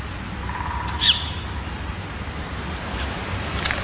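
A bird giving short, high chirps, one about half a second in and another at the very end, over a steady low background rumble.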